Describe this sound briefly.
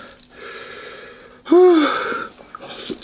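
A man eating extra-spicy fried noodles.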